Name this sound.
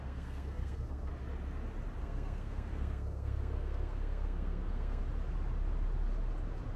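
boat engine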